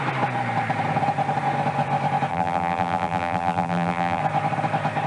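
Snowmobile engine idling steadily, with an even pitch and a fast flutter.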